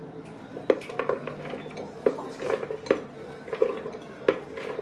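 Light knocks and clinks of a white ceramic bowl against the clear plastic bowl of a manual food chopper as chopped celery and parsley are tipped and scraped in. There are about eight irregular knocks, each with a short ring.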